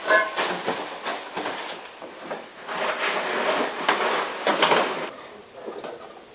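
Knocks, thumps and rustling of boys scrambling to hide: clambering over stacked plastic storage bins and hurrying down carpeted stairs, with a longer stretch of rustling and bumping in the middle.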